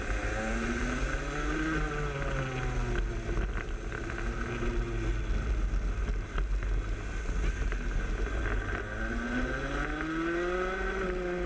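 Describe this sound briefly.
Racing kart engine running at race speed.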